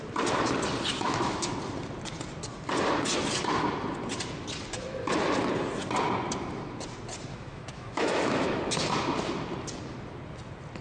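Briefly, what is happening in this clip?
Tennis ball struck by a racket and bouncing on an indoor hard court, sharp pops that ring out in the large hall.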